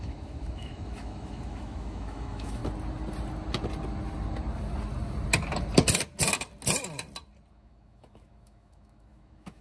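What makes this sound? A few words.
impact wrench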